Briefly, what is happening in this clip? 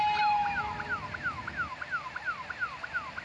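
Distant combine harvester running as a steady low rumble.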